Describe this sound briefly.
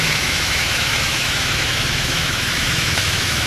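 Cars driving along a wet street.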